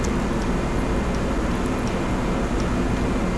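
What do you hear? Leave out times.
Loud, steady drone of running ship's machinery, with a low hum under a dense noise.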